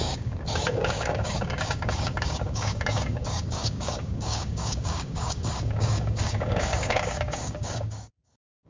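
Aerosol can of spray adhesive sprayed in rapid short bursts, about three or four hisses a second. The spraying stops abruptly near the end.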